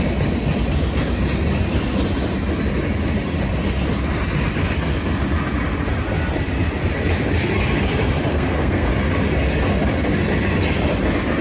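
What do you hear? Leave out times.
Freight cars of a long Norfolk Southern mixed manifest train rolling past at close range: a loud, steady rumble of steel wheels on the rails.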